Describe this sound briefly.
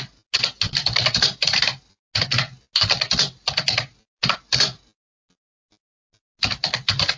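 Typing on a computer keyboard in quick runs of keystrokes.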